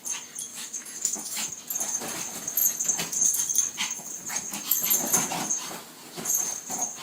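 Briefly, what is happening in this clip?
Maltese and Sheltie puppies play-fighting, making short, irregular dog noises throughout.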